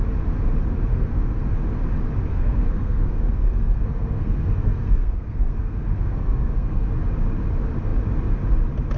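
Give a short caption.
Car driving on the road: a steady low rumble of engine and tyre noise.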